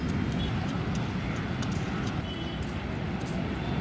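Steady, loud, low rumbling outdoor noise with no single event standing out, and a few faint, short high tones about halfway through.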